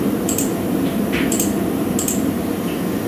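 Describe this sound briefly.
Heavy rain falling steadily, a dense even hiss.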